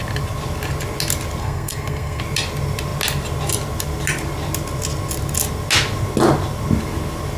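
Small screwdriver turning the side screws of a metal laptop hard-drive tray holding an SSD: a run of small, irregular clicks and scrapes of metal on metal, with two louder knocks a little over five and a half seconds in.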